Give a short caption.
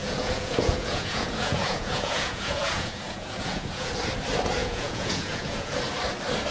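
A handheld eraser rubbing back and forth across a whiteboard, wiping off marker writing in a faint, steady run of scrubbing strokes.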